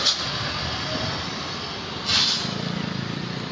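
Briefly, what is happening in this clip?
Heavy trucks driving past, engine and tyre noise, with several short sharp hisses and clicks.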